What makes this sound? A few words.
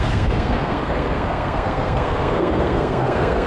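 rapids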